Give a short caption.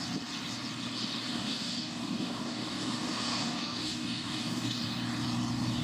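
Case IH Axial-Flow 5088 combine harvester working in barley: a steady drone from its diesel engine and machinery, with a broad rushing hiss over it.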